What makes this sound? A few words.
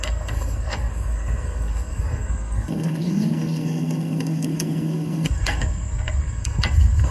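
piston stop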